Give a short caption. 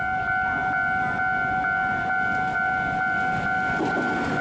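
Level-crossing warning bell ringing steadily as a Taiwan Railway local electric multiple-unit train runs over the crossing.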